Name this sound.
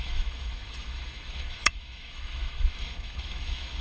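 bicycle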